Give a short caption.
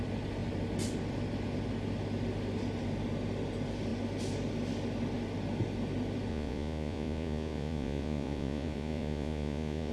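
Queensland Rail electric multiple unit (Walkers-built, ASEA propulsion) running along the line, heard from inside the passenger car: a steady drone of wheels on rail and traction equipment with a low hum.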